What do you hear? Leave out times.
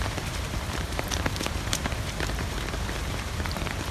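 Steady rain: an even hiss dotted with many sharp, close raindrop taps.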